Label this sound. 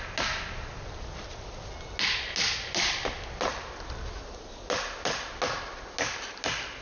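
hammer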